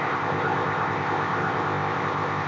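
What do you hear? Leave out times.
Microwave oven running while it heats a banana: a steady electrical hum under even fan noise.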